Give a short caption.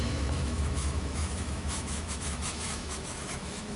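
Colored pencil scratching on coloring-book paper in short, repeated shading strokes.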